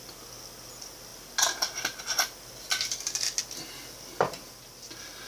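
Small yeast jar being handled and capped: two clusters of light clicks and rattles, then a single sharp knock near the end.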